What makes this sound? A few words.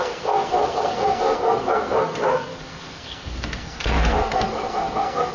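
animal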